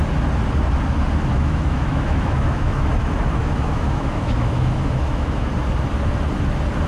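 Steady low outdoor rumble, with a couple of faint light clicks partway through.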